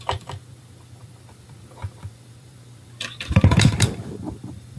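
Hard plastic clicks and knocks from handling a magnetic one-touch card holder while prying it open: a few light clicks, then a louder cluster of clicks and knocks about three and a half seconds in.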